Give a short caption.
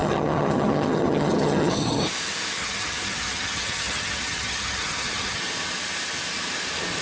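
Cab noise of an Alco WDM-3A diesel locomotive on the move: the engine running and the wheels clattering over rail joints.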